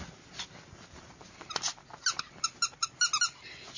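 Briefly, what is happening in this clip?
A squeaker inside a small plush fleece cushion, squeezed over and over to give bursts of rapid high squeaks.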